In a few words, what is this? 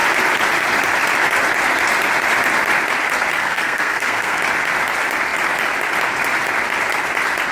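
applause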